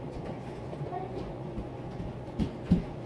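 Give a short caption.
Metal spoon stirring a thick paste of baking soda and canola oil in a glass jar.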